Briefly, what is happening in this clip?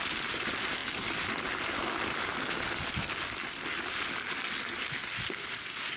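Bicycle tyres rolling over dry fallen leaves on a woodland trail: continuous crunching made up of many small clicks.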